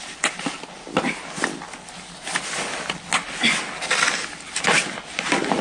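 Ski touring gear being handled: scattered sharp clicks and light knocks at irregular intervals, about five louder than the rest.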